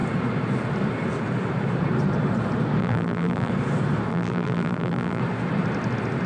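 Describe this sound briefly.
Steady running noise heard inside the cabin of an E2-series Shinkansen at speed: an even low drone with a hiss of air and rail above it, unchanging throughout.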